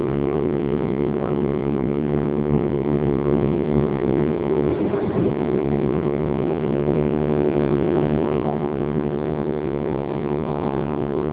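Subway train's running noise heard from inside the passenger car: a steady rumble with a constant hum.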